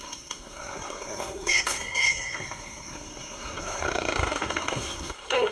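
Forest ambience: a steady high-pitched insect drone, with a couple of short bird chirps about two seconds in and light rustles; the drone cuts off suddenly near the end.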